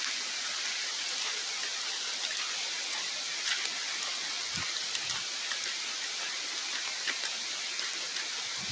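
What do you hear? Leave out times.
Steady hiss of rain falling on wet pavement and vegetation, with scattered faint drop ticks and a few soft low thumps.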